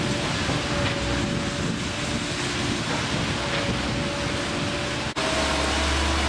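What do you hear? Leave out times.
Truck-mounted concrete pump running steadily while pumping concrete, its engine drone carrying a held tone.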